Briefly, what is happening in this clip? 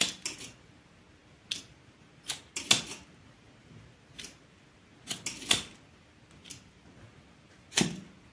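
Small 12-volt relay clicking as it switches the lamp on and off while the light falling on the LDR sensor changes.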